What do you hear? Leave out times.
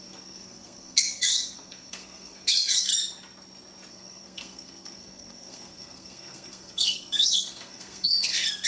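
Rosy-faced lovebirds bathing under a running kitchen tap.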